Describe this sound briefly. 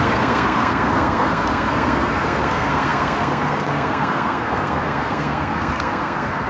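Street traffic: a vehicle passes on the road.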